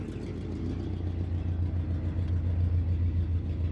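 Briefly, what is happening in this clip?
1968 Buick Wildcat's 430 V8 running as the car drives along.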